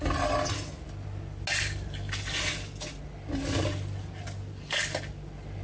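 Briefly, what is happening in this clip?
Dry-roasted whole spices, mostly coriander seeds with dried red chillies and bay leaves, being scooped from a frying pan into a plastic grinder jar.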